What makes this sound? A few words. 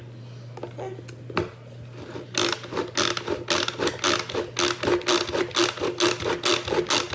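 food chopper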